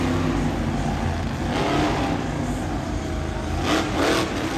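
Monster truck engine running and revving, loud.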